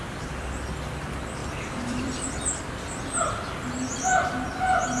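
Birds chirping, with a short low call repeated several times. About three seconds in, a siren starts and holds a steady two-tone note.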